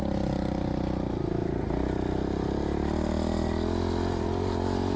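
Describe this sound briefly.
Kawasaki 110 dirt bike's small single-cylinder four-stroke engine running under way, its pitch rising and falling with the throttle, over wind and road noise.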